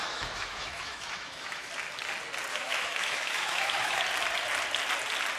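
Audience applauding, the clapping growing stronger about halfway through.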